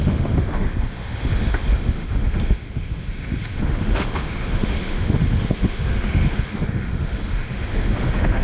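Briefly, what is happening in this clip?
Wind buffeting the GoPro Session 5's microphone on a fast mountain-bike descent, over the rolling of the Santa Cruz Megatower's tyres on dry dirt, with frequent clicks and rattles from the bike over bumps.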